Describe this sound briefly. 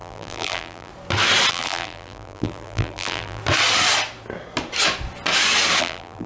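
Metal drywall knife scraping quick-setting joint compound (Sheetrock 90) into screw holes on a drywall wall.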